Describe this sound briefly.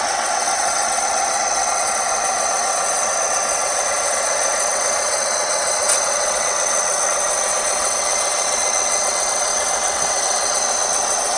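Model train running on the layout track: a steady whir of wheels and motors with a thin high whine.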